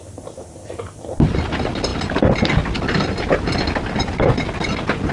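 Drinking from a plastic water bottle: a few sharp clicks and knocks with swallowing, starting about one and a half seconds in after a very quiet opening.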